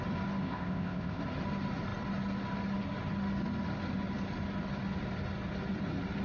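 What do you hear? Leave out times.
A steady low mechanical hum and rumble with a held low tone, the constant ambient drone of a large indoor space.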